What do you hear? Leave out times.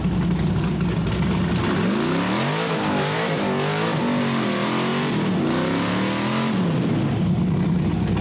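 Tube-chassis rock buggy's engine revving up and down over and over as it claws up a steep rock and dirt ledge under load.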